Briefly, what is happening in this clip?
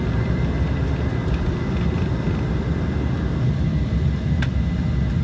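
Inside the cabin of an Embraer E190 on its takeoff run: its two turbofan engines are at takeoff thrust with steady high fan tones, over a heavy rumble from the wheels on the runway.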